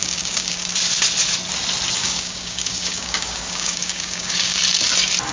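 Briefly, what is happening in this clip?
Eggs and sausages sizzling on a flat-top griddle, the hiss swelling and fading, with a few sharp utensil clicks and a steady low hum underneath.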